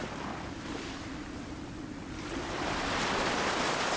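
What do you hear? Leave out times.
Ocean surf: waves breaking and washing in.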